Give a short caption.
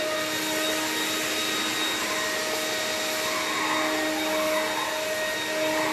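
Stainless-steel wet/dry shop vacuum running steadily, sucking up cleaning slurry from a hardwood floor.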